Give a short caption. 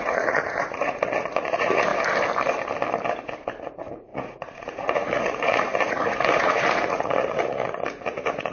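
Water heated in the stove's coiled stainless boiler tubing percolating up and spurting from the return pipe into a stainless steel pot of water, splashing.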